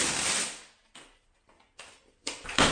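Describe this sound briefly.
Cardboard flat-pack furniture box being torn open by hand.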